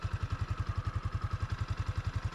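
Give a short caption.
Yamaha Exciter 155 VVA's single-cylinder engine idling steadily, heard right at the engine case.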